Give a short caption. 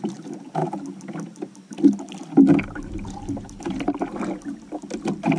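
Water slapping and knocking against the hull and outriggers of a small outrigger canoe, with many irregular clicks and knocks.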